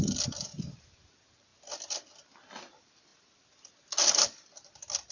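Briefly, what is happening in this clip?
Stiff plastic biofilter matting rattling, crackling and scraping against a plastic mesh basket as it is pushed and squeezed down into it, in short irregular clatters.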